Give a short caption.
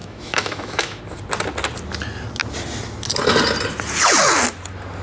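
Masking tape being pulled off the roll, torn and pressed onto a car body panel, among scattered clicks and scrapes of handling.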